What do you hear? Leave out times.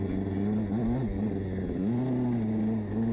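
KTM SX 125 two-stroke motocross engine under way, revving up and dropping back over and over as the bike is ridden and shifted.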